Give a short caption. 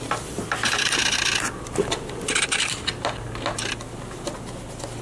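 Screwdriver working a small screw and washer into a guard: scattered light metal clicks and taps.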